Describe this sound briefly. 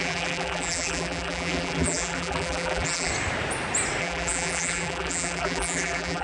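A family group of smooth-coated otters chirping as they travel.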